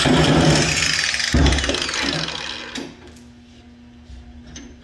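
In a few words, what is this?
angle grinder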